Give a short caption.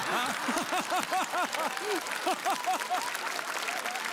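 Studio audience laughing and applauding: quick ha-ha laughter over steady clapping.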